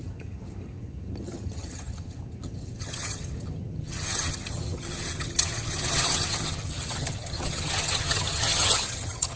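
Rustling and crackling of brush and dry branches being pushed through and handled, with a couple of sharper snaps and a faint steady low hum underneath.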